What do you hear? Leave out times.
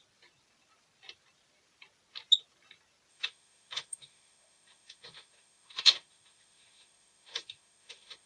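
Sparse, irregular clicks and taps of small metal parts being handled on a homemade Gingery lathe's carriage.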